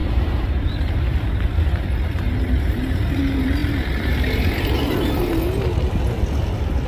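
Steady low background rumble, with a faint wavering hum in the middle.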